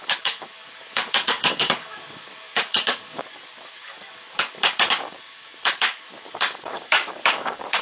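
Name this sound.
power tool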